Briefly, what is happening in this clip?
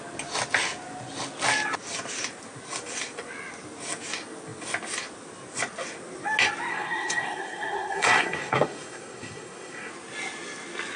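Kitchen knife knocking irregularly on a wooden chopping board as green chillies are sliced.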